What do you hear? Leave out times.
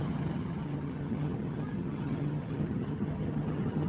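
Steady low rumble on board the passenger ship KM Kelimutu: ship's engine noise mixed with wind on the microphone.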